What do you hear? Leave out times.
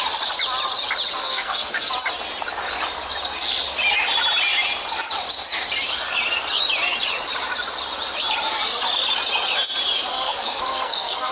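A dense chorus of many birds chirping and calling at once: overlapping short, quick chirps and small rising and falling whistles, continuous throughout.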